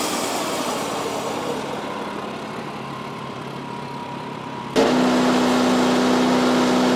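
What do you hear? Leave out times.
Wood-Mizer LX55 band sawmill running loudly, its engine and band blade going.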